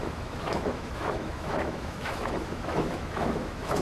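Wet splashing and squelching as gloved hands churn a basin packed with live mud loaches in foamy water, in rhythmic strokes about twice a second over a steady low rumble.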